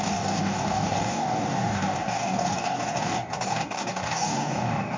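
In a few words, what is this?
tractor engine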